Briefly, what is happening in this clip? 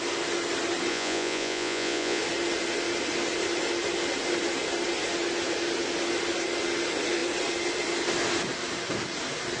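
Xingyi concrete floor grinder running, a steady mechanical noise with a held hum.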